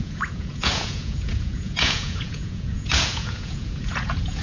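Axe chopping into a small tree trunk: three sharp chops, roughly a second apart, as the tree is being felled.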